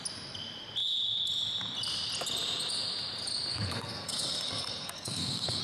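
Shoes squeaking on a hard indoor court during play: many short high squeals that start and stop, with a few dull thuds of a bouncing ball about three and a half and five and a half seconds in.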